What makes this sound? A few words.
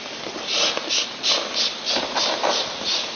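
spray bottle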